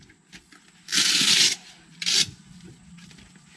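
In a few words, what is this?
rummaging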